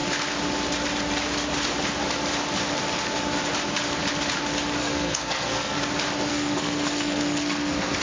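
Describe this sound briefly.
A vacuum fish pump discharging water and live sea bass onto a sorting chute.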